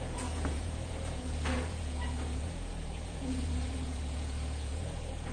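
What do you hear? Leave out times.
Yanmar SV18 mini excavator's three-cylinder diesel running steadily, with scattered clanks and scrapes of a metal cabinet and rubble as the machine handles it.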